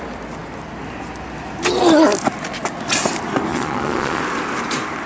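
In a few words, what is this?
traffic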